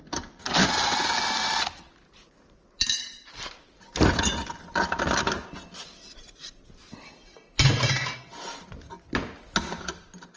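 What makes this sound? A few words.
power tool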